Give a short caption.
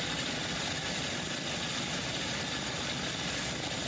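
Boeing B-17G Flying Fortress's four Wright R-1820 Cyclone radial engines idling together with propellers turning, a steady, unbroken drone.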